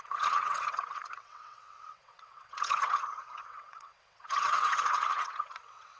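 Scuba regulator exhaust bubbles from exhaled breaths, heard underwater: three bubbling bursts of about a second each, roughly two seconds apart.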